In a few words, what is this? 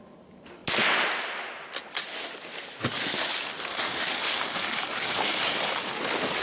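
gunshot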